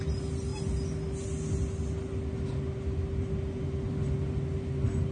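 Freight train of flat wagons loaded with steel coils rolling past, a steady rumble of wheels on the rails with a constant hum running through it.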